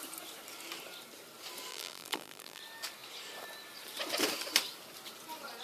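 Domestic pigeons cooing around their coop, with scattered small clicks and scuffs. About four seconds in comes a brief, louder rustling burst that ends in a sharp click.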